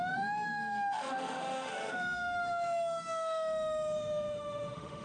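Fire truck's Federal Q2B mechanical siren spinning up to its peak and then slowly winding down in pitch. A horn blast of about a second sounds over it about a second in.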